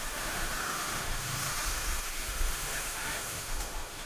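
Busy market lane: people's voices all around and a motor scooter's engine running close by.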